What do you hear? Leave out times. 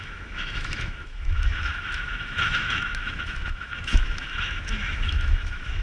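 Snowboard sliding over snow.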